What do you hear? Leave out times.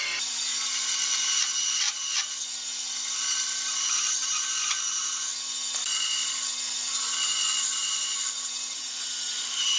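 A few light clicks and knocks of wood being handled.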